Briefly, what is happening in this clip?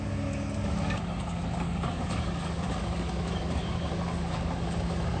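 Shantui DH17 bulldozer's diesel engine running steadily.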